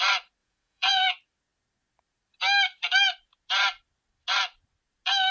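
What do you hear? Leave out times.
Goose honking: a series of short, nasal honks, three spaced out.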